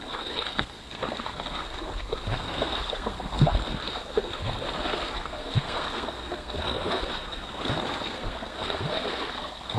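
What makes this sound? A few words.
kayak paddling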